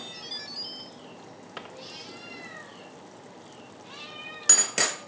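A domestic cat meowing twice, each call rising and falling in pitch. Near the end come two loud sharp clunks as the Instant Pot's lid is twisted open and lifted off.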